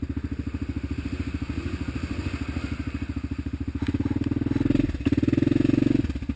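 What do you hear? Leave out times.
Yamaha Grizzly 550 ATV's single-cylinder engine running at low speed.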